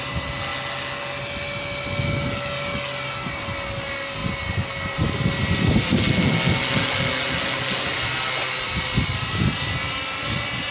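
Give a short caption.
Align T-Rex 250 electric RC helicopter in flight: a steady high-pitched whine from its motor and drive.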